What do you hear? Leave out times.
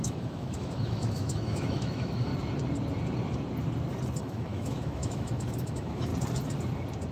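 Steady low drone of a lorry's engine and tyre noise heard inside the cab while cruising at motorway speed, with frequent small clicks scattered through it.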